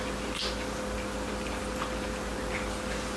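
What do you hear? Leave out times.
Close-miked eating sounds of people eating soy-braised chicken.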